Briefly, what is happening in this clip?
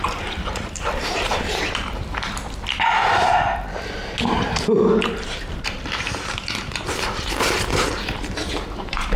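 Close eating sounds: chewing, lip smacks and gnawing on curried mutton and pork bones eaten by hand, with many small wet clicks.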